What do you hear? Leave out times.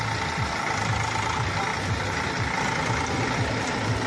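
Diesel tractor engines running steadily, a pulsing low hum: the Eicher 485 standing with its loaded trolley, and the front-loader tractor working alongside.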